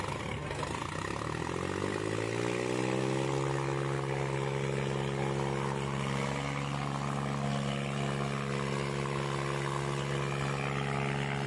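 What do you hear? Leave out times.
Diesel tractor engines of an Eicher 557 and a Sonalika 750 held at full throttle under heavy load in a tractor tug-of-war, a steady strained engine note.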